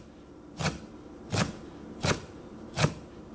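Knife doing honekiri on a pike conger (hamo) fillet on a wooden cutting board: six crisp, evenly spaced cuts about three-quarters of a second apart, each chopping through the fine bones down to the skin without severing it.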